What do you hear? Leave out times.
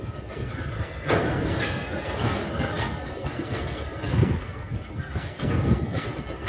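Loaded goods train of covered freight wagons rolling past.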